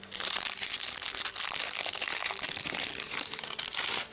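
Foil wrapper of a Pokémon TCG Battle Styles booster pack crinkling as it is handled and opened, a dense crackle that lasts about four seconds and tails off near the end.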